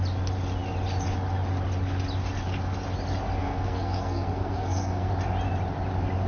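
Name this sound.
outdoor ambience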